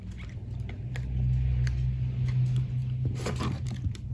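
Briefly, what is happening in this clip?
A Shiba Inu chewing and gnawing on a hard rubber treat ball, its teeth clicking and scraping on the rubber.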